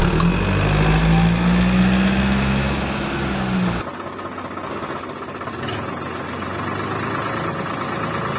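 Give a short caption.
Tractor engine running.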